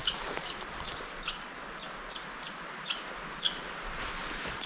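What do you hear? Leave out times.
Red squirrel calling.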